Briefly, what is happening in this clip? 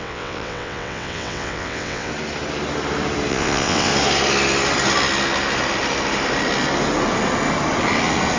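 A passing engine.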